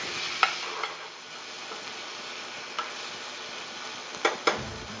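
Shrimp sizzling in hot oil in a steel skillet while being stirred with a metal spoon. The spoon clinks sharply against the pan several times, loudest in a quick pair near the end.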